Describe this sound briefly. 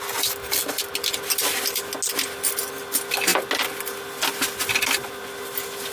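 Small hard plastic toys clicking and clattering together as they are picked up and handled: a run of quick, irregular clicks.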